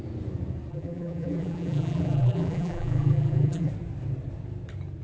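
A motor vehicle's engine running close by, growing louder about two seconds in and fading after about four seconds, as it passes. A couple of sharp clicks come near the end.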